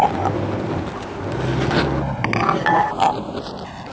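UV flatbed printer's print carriage pushed by hand along its rail with the carriage motor unpowered, giving a steady low rumble for about two seconds, then a few light clicks.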